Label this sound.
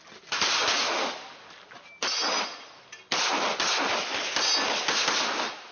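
handgun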